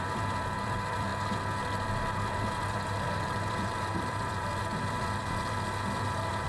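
Thermomix food processor motor running steadily, a constant whine over a low hum, blending a garlic and almond cream while oil is added little by little so that it emulsifies.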